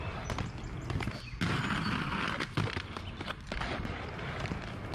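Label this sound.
inline skates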